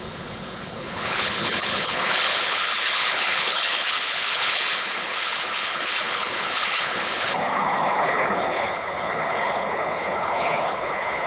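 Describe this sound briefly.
Oxy-fuel cutting torch on a roller-wheel guide cutting through a rusted steel wheel: a loud, steady hiss of the cutting flame.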